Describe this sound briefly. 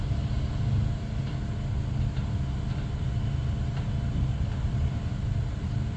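An engine idling steadily with a low rumble.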